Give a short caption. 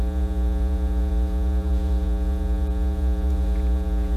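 Steady electrical mains hum with a buzzy row of overtones, unchanging throughout, over an otherwise quiet room during silent prayer.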